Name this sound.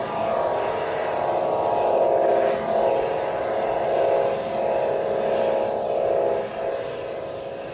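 engine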